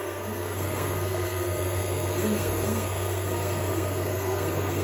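Creality FDM 3D printer running a print: a steady whir and hum from its cooling fans, with short pitched whines from the stepper motors as the print head moves.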